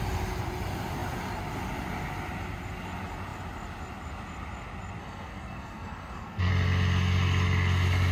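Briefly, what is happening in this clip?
Semi-trucks and cars passing on a highway, diesel engines running with tyre noise.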